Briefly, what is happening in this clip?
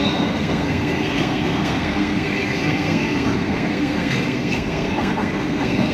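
Freight train of open metal wagons rolling past.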